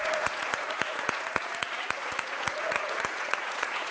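Audience applauding, dense irregular claps with individual claps standing out.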